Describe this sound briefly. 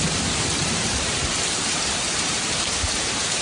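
Heavy rain falling steadily on pavement and vehicles.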